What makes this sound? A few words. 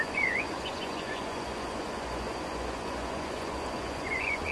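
bird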